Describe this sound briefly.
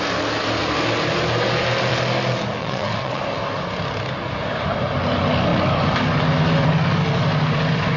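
A pack of hobby-class pickup race trucks racing at full throttle on an oval track from the green flag onward, their engines blending into one loud, continuous drone that rises and falls a little as the field comes around.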